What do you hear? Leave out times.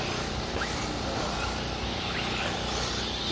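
Electric 1/8-scale RC buggies running on a clay track: a faint motor and gear whine over steady outdoor noise.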